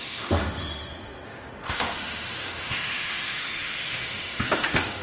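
Pneumatic forming press of a baking-paper liner machine cycling: two long hisses of compressed air, with sharp metallic knocks about half a second in, at the start of the second hiss, and as it stops near the end.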